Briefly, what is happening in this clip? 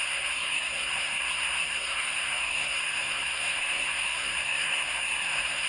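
Steady rush of airflow over a GoPro camera mounted on the nose of a Vega glider in flight: a constant loud hiss that doesn't change.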